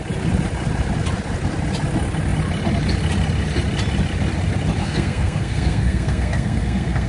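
State Railway of Thailand diesel railcar train rolling slowly past, its underfloor diesel engines giving a steady low rumble, with a few faint sharp clicks.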